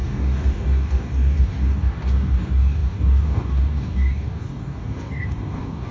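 Low, irregular rumbling of wind buffeting the phone's microphone, which eases about two thirds of the way through. A few faint, short high beeps come near the end.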